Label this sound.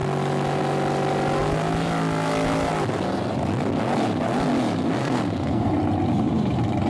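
race car engine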